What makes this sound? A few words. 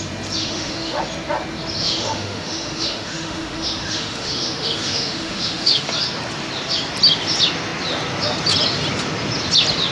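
birds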